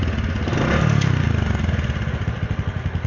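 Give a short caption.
Motorcycle single-cylinder engine running through its stock exhaust silencer: an even idle, with the throttle blipped and revved several times.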